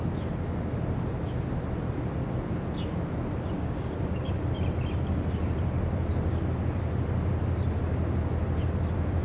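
Steady low engine rumble of a large container ship passing close by, with a few faint high chirps over it.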